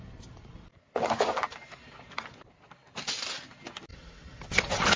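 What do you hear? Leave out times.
A car tyre crushing objects one after another.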